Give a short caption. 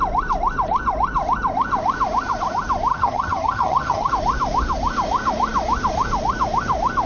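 Ambulance siren in a fast yelp.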